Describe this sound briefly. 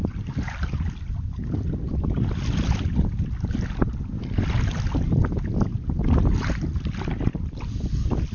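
Wind buffeting the phone's microphone in a steady low rumble, with irregular splashes and lapping of sea water around a paddled kayak.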